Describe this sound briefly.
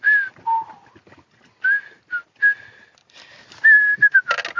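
A person whistling a short tune of a dozen or so notes, the last one held and falling, among scattered light metallic clicks of hand tools.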